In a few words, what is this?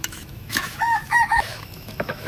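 chicken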